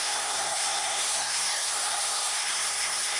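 Milwaukee M18 cordless electric chainsaw cutting through a log, its motor running loud and steady under load without bogging; the pitch falls away near the end as the blade comes through the cut.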